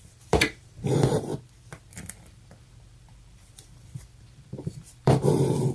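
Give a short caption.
Embroidery needle punching through fabric held taut in a hoop, and floss drawn through it with a rasping hiss.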